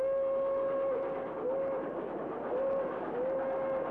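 Steam whistle of an old wood-burning locomotive on a trial run at speed: a long blast, two short toots and another long blast, on one steady pitch over the running noise of the train.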